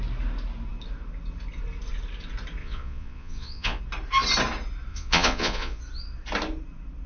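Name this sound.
pots and pans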